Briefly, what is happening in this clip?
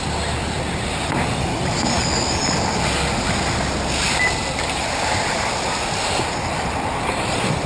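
Wind buffeting the microphone as a steady low rumble.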